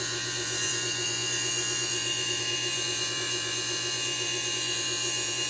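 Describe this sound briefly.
Electric beard trimmer with a metal T-blade running with a steady buzz as it cuts beard hair along the cheek and sideburn.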